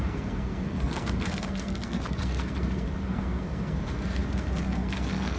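Steady low mechanical hum with a constant pitch, under a faint even rush, with a few brief faint crackles about a second in and again near the end.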